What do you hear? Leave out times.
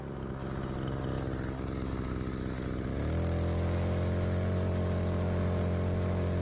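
String trimmer running at high speed while edging along a concrete sidewalk.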